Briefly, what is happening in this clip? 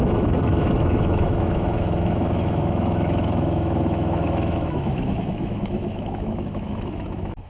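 Dinghy outboard motor idling.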